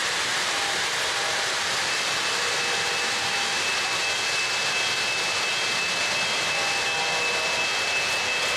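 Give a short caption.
O-gauge model trains running on three-rail track: a steady rumble of metal wheels on the rails with a constant high whine.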